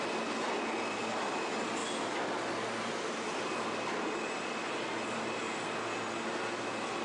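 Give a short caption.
New York City Subway R160 train pulling out of the station: a loud, steady rush and rumble of the cars running on the rails, with a steady high-pitched tone over it.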